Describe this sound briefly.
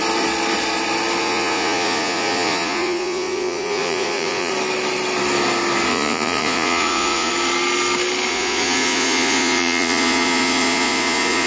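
Electric power tool motor running steadily, its pitch sagging and recovering a few times as it takes load.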